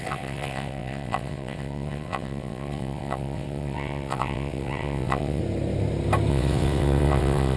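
Police motorcycle engine approaching along the road and passing close by, its low rumble growing louder from about five seconds in and loudest around seven seconds. Sharp clicks sound about once a second in the first half.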